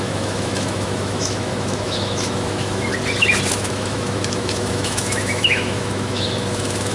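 House sparrows chirping while they feed: short scattered chirps, two louder ones about halfway and three quarters in, over a steady low hum.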